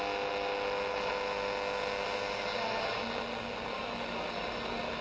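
AM radio tuned across the medium-wave band between stations: steady hiss of static with faint tones from a weak distant station underneath, the tones changing about three seconds in as the tuning steps on.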